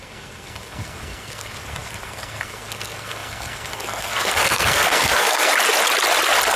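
Water of the Fountain of the Four Rivers splashing and running, a rushing noise that grows louder and swells sharply about four seconds in.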